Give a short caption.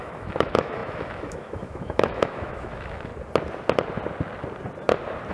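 Fireworks going off at many points across a town, heard from afar.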